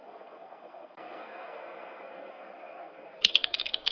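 Steady rushing drone of the aircraft cabin inside an aerial refuelling tanker's boom pod. Near the end, a rapid run of about ten sharp clicks in a second.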